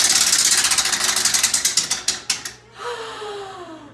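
Spinning prize wheel, its flapper clicking rapidly against the pegs. The clicks slow and space out until the wheel comes to a stop about three seconds in.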